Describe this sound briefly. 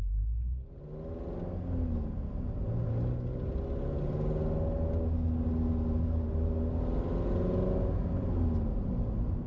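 Low road and engine rumble inside a car at highway speed.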